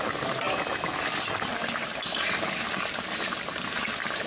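Fish curry simmering in a steel wok with a steady bubbling hiss, as a metal spoon stirs it and a metal plate lid clinks against the pan a few times, the sharpest clink about half a second in.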